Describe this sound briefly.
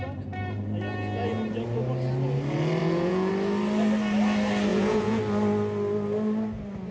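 Two rally cars in turn taking a hairpin, their engines revving hard, the pitch rising and falling as they brake, shift and accelerate away.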